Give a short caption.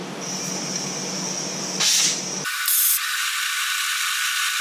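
Oxy-fuel gas torch burning steadily as it works on steel tubing.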